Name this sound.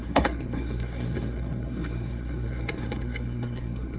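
cat eating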